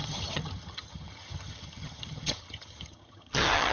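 A single shotgun shot about three and a half seconds in, very loud and fading away slowly through the forest. Earlier there is a sharp click about half a second in.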